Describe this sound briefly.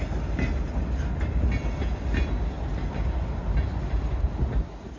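Freight cars rolling across a railroad bridge, the wheels clicking over the rail joints.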